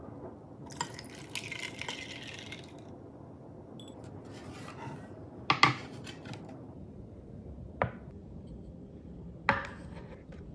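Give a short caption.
A green drink is poured over ice in a glass: a short splashing pour.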